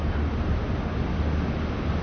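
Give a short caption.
Wind buffeting the camera's microphone: a steady, uneven low rumble.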